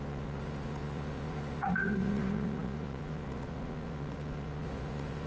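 Steady electrical mains hum, with a sharp click and a short pitched tone that fades over about a second, about one and a half seconds in.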